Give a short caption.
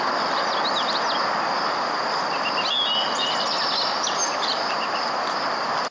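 Birds chirping and calling over a steady rushing hiss and a thin, steady high-pitched buzz.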